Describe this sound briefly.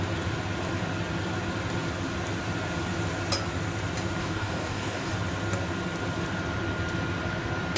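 Kitchen cooker-hood extractor fan running with a steady hum and a thin high whine, over hot frying oil. A few sharp clinks of a metal spatula against the steel pot.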